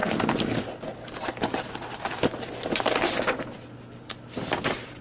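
Sheets of paper rustling and crinkling as they are handled and leafed through, quick rustles that thin out after about three and a half seconds, with a few more near the end.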